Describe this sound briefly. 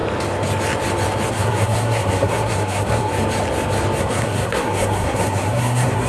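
Wooden rolling pin rolling out flour-dusted wheat dough on a round rolling board: a steady rubbing.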